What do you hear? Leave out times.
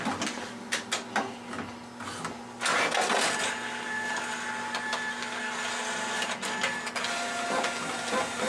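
Lexmark Pinnacle Pro 901 all-in-one printer copying, its automatic document feeder pulling a sheet all the way through. Scattered clicks come first.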